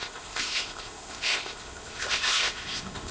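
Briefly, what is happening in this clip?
Paper pages of a book being leafed through and handled.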